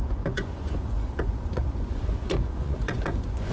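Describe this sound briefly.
Hand-work noises at a car's dashboard: scattered irregular clicks, knocks and scrapes as a dashboard mounting screw is worked loose, over a low steady rumble.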